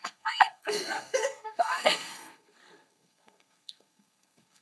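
A woman's wordless vocal reactions to an intensely sour Toxic Waste candy: short pitched cries and breathy gasps over the first two and a half seconds. After that it goes mostly quiet, with a few faint ticks.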